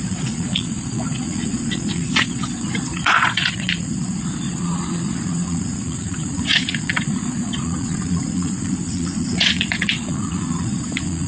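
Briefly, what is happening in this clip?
Steady high-pitched insect drone with scattered sharp clicks and taps of people eating snail curry, about a dozen through the stretch.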